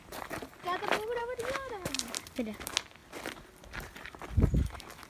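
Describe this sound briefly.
Footsteps on a gravel path, a run of short crunching steps throughout.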